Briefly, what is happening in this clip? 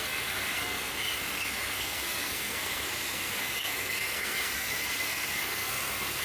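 Steady rushing outdoor noise with a thin, steady high whine and a few faint, short bird chirps scattered through it.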